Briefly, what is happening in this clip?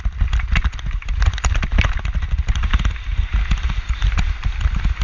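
Mountain bike rattling over a rocky dirt trail: a dense run of knocks and clatter from the bike, over a steady low rumble of wind on the camera's microphone.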